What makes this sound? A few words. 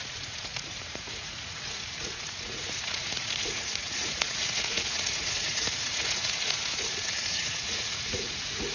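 frying food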